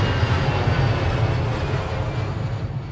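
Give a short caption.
Jet airliner climbing after takeoff.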